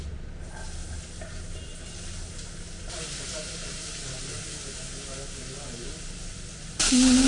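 Chopped onion sizzling in hot olive oil in a saucepan as a spoon stirs it. The sizzle is faint at first, then loud and close from about six and a half seconds in.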